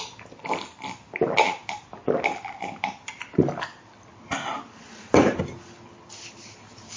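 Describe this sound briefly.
A man sipping hot coffee from a mug: a string of short sips and mouth noises.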